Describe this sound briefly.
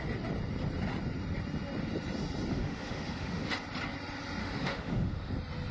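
Caterpillar 320C hydraulic excavator working, its diesel engine running steadily under load with a faint whine that rises and falls as the hydraulics work. Occasional sharp knocks as dirt and rocks drop into the dump truck's steel bed.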